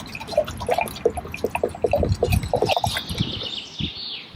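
Walnut wood stain being poured from a plastic jerrycan into a spray gun's paint cup: faint small taps and clicks of the containers being handled, then a thin trickle of liquid near the end.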